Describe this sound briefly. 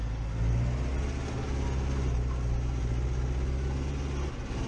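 Massey Ferguson 5440 tractor's diesel engine running steadily while under way, heard from inside the cab.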